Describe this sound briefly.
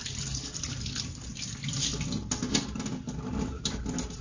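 Kitchen tap running into a stainless steel sink as mangoes are rubbed and rinsed under the stream, the water splashing off the fruit and hands with many small irregular splashes.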